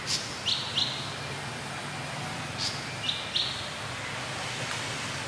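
A bird calling three times, each call a short high chip followed by two quick notes, over a steady background hiss.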